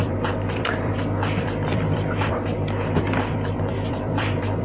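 Low, steady electrical hum, with faint, irregular soft rustles and taps over it.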